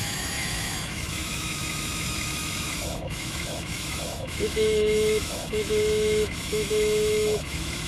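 Huina RC excavator's small motors whining in three short runs at a steady pitch, starting about four and a half seconds in, as the boom and arm move. A steady hiss sits underneath.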